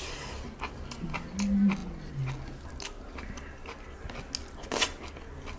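A person chewing mouthfuls of rice eaten by hand, close to the microphone: scattered wet clicks and smacks of the mouth. A short low hum that falls in pitch comes about one and a half seconds in, and two louder smacks come in the last couple of seconds.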